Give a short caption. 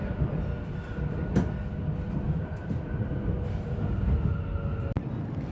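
Vienna U-Bahn metro car running, heard from inside: a steady low rumble with a faint steady whine.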